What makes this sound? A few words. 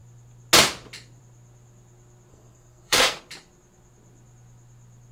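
airsoft pistol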